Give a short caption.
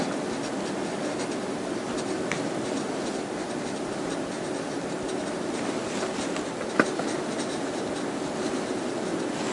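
Pencil writing on paper: a steady soft scratching of the lead across the page, with small ticks of the strokes.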